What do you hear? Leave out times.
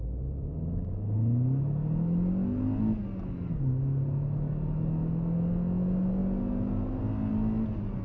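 Honda Civic Si (EP3) four-cylinder engine heard from inside the cabin, accelerating through the gears.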